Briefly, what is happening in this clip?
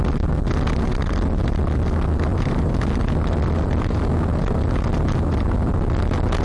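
Car driving at speed: a loud, steady low rumble of engine, tyre and wind noise, heard from inside the car.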